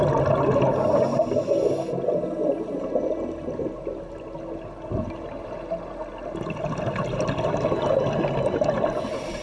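Scuba diver breathing through a regulator underwater: two long rushes of exhaled bubbles about six seconds apart, each with a short high hiss from the regulator.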